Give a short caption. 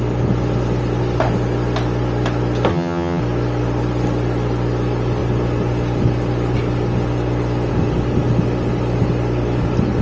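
Steady electric hum with a low drone. Scattered light clicks and taps of small metal carburettor parts are handled and fitted.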